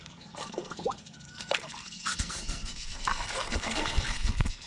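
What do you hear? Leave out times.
Water splashing and sloshing as a redtail catfish is held in the lake and released.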